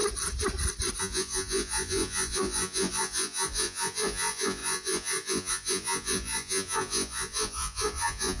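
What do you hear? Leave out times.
Bow drill running hard.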